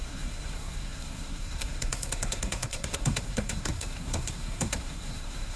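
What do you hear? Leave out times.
Computer keyboard typing.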